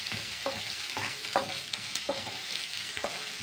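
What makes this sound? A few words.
frying pan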